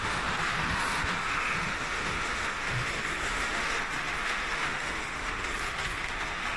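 Märklin model train coaches rolling past on the track: a steady rolling rush of small metal wheels on the rails, with faint clicks.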